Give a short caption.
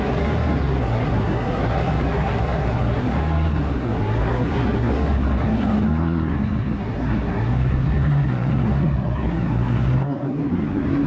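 Sports car engines and exhausts as cars drive off one after another, among them a Lamborghini Gallardo Superleggera pulling out and a Maserati GranTurismo passing.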